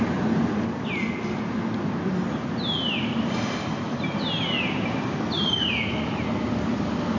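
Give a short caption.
Short, high-pitched animal calls, each falling quickly in pitch, about twenty of them scattered irregularly over a steady low motor hum.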